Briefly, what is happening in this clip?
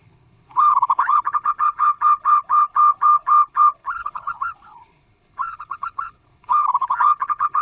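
Zebra dove (perkutut) singing.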